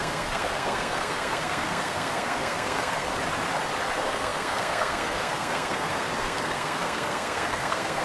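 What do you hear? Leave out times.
Small waterfall tumbling over rock ledges: a steady, even rush of water.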